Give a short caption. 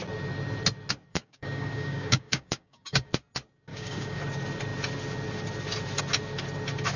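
Scattered clicks and knocks of an umbrella and its broken plastic hook handle being handled on a wooden workbench, over a steady low hum with a faint high whine.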